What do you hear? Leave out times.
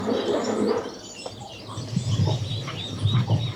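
Small birds chirping and singing, faint.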